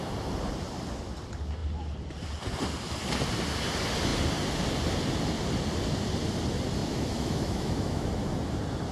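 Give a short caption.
Ocean surf breaking and washing up a sandy beach in a steady rush, with wind buffeting the phone's microphone.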